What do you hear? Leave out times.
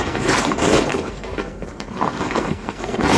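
Brown kraft paper packaging rustling and crumpling as hands pull it away from a cardboard box, in irregular bursts.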